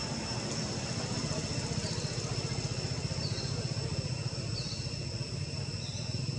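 A steady low mechanical rumble, like a motor running, under a constant high-pitched insect drone, with about five short falling chirps spaced a second or so apart.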